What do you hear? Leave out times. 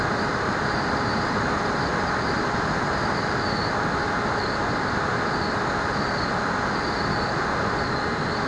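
Bixler model plane's brushless motor and propeller running at steady throttle, heard from onboard together with the rush of air: a constant whine over an even roar, without change.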